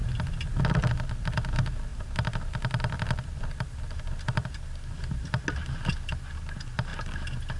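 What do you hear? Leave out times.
Hyundai Galloper 4x4 driving slowly over a gravel dirt track, heard from inside the cabin: a steady low engine hum with a dense run of small clicks and knocks from stones under the tyres and the body jolting.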